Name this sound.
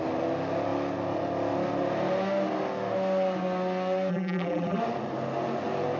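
rotary engine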